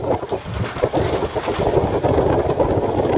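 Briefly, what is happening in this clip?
Jeep driving over a rough dirt desert track, heard from inside: a steady engine-and-tyre rumble with frequent short rattles and knocks from the bumps.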